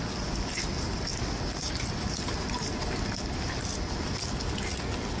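Footsteps walking on a paved path, irregular soft steps, over a steady high trill of night insects in the grass.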